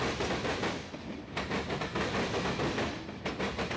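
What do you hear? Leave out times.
Mixed freight train rolling past close by, its steel wheels clattering rapidly over the rail joints.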